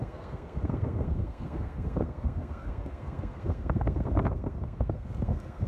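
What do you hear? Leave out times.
Wind buffeting the microphone of a camera carried on a moving bicycle: a low, rumbling rush that swells and eases in gusts.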